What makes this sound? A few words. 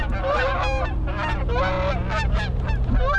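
goose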